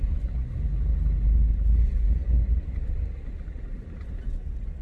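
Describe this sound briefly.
A car driving. It makes a low rumble that swells and fades, with a few sharp knocks.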